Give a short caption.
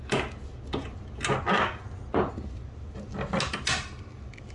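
Metal crib bolts being fitted and turned by hand with a small tool in a wooden crib frame: irregular clicks, knocks and short scrapes of metal on wood.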